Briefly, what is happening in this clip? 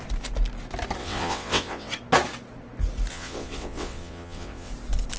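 Foil trading-card pack wrappers crinkling and rustling as a stack of packs is handled and squared up.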